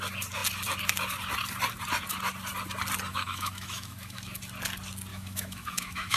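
American Bully dog panting rapidly in the heat, with a steady low hum underneath.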